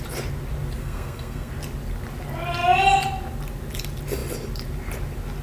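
Close-miked chewing and mouth sounds of someone eating shrimp and vegetables by hand, with scattered small clicks over a steady low hum. About three seconds in comes a brief high-pitched call from a small child.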